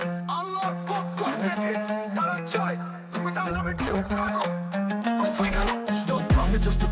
Speech > Solo speech
A Bengali political commentary audio titled "সুদের সিংহাসনে কে", raising questions about the power structure behind interest-based financial systems. #0:12 starts the main dialogue. Ideal for awareness campaigns, political education, or sound sampling in multimedia projects.